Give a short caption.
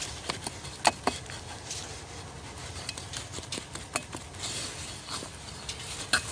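A metal spoon stirring and scraping cake mix in a cast-iron Dutch oven, with scattered clicks where the spoon knocks the pot.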